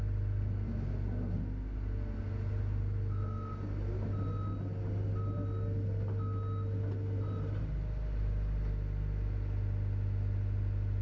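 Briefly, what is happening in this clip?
Heavy truck's diesel engine running steadily with a deep low hum. Over it, a backup-alarm beeps in short high pips.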